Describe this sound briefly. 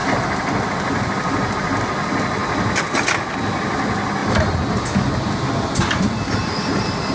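GUR-IS PS-ROLL 420 polyethylene bag-making machine running.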